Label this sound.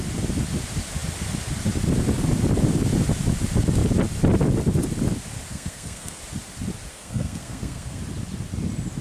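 wind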